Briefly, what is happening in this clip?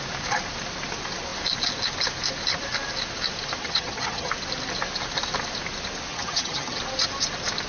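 A hedgehog moving about in a plastic feeding box at the food bowl makes a scatter of small, sharp clicks and taps over a faint hiss.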